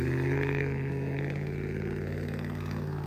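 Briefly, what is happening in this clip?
A vehicle engine running at a steady speed.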